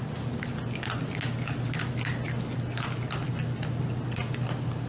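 Small Chihuahua-mix dog chewing a crunchy treat: a dozen or so irregular sharp crunches over a few seconds.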